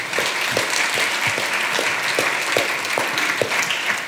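Audience applauding, a dense steady clapping that eases off near the end.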